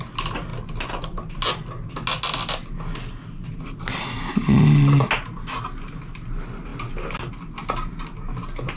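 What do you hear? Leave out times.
Irregular small clicks and scratches of plastic wire nuts being twisted onto electrical wires and the wires being handled, over a steady low hum.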